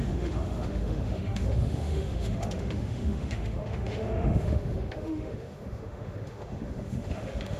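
Calves mooing, the clearest call about four seconds in, over a steady low rumble.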